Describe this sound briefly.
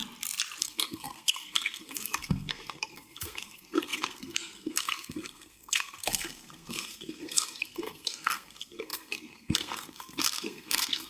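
People chewing and crunching fried chicken close to the microphone: a dense, unbroken run of crisp crunches and wet mouth sounds.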